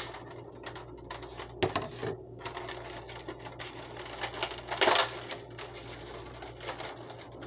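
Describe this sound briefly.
Stiff clear plastic packaging crackling and clicking in irregular bursts as it is pulled open and off a new aluminium muffin tin.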